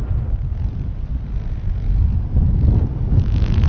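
Wind buffeting the camera microphone in unpowered flight under a fabric wing: a steady low rumble, with a louder, hissier rush of air starting near the end as the pilot turns.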